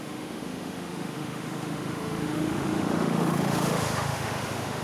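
A motor vehicle passing by: its engine hum grows louder, is loudest about three and a half seconds in, then fades.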